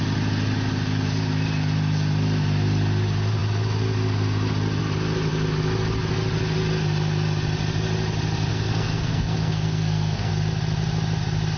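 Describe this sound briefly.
600cc inline-four sportbike engine idling steadily after warm-up, with no revving.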